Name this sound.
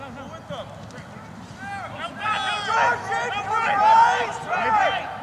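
shouting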